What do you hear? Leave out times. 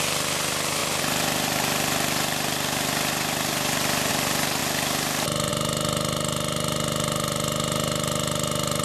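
Small engine-driven water pump running steadily, pumping water out of a pond through a hose, with its jet of water splashing onto a river.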